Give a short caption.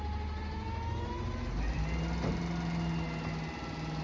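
Garbage truck running on compressed natural gas pulls up and stops. The engine runs with shifting pitch.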